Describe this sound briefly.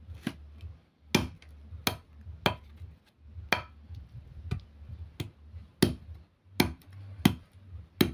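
Large knife chopping chicken into pieces on a wooden block.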